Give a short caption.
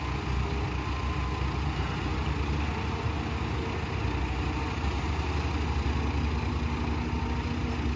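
Diesel engines of tracked excavators and a dump truck running steadily, an even low drone.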